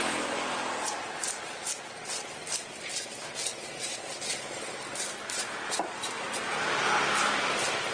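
A motor vehicle engine running close by, loud at the start, easing off, then swelling again near the end as another vehicle comes by. Short sharp ticks and scrapes of a knife cutting into a large trevally on a wooden block run throughout.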